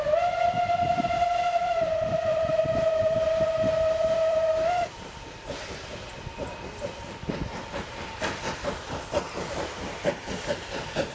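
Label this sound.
steam locomotive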